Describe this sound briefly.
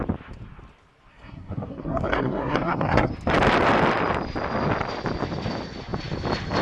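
A fixed-wing aircraft passing overhead, its engine noise swelling and fading with a thin whine that falls slowly in pitch. Wind buffets the microphone throughout, in irregular gusts.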